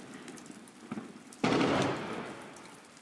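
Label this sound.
fireworks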